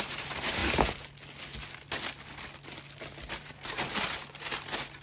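White tissue paper in a cardboard shoebox rustling and crinkling as hands pull it back and unfold it, with a few louder crinkles among the steady rustle.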